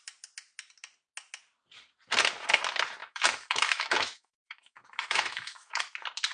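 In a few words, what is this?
paper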